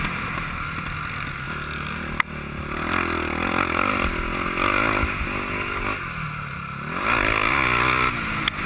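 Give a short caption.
Sport quad's engine heard on board while it is ridden hard around a dirt motocross track, revs rising and falling repeatedly with a few short throttle lifts.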